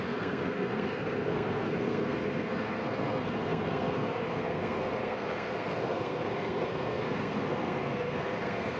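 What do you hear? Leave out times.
Harrier jump jet's Pegasus turbofan engine running loud and steady as the jet flies low and slows into a hover: a continuous jet noise with a faint steady whine in it.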